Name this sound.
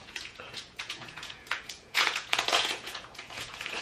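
plastic wrapper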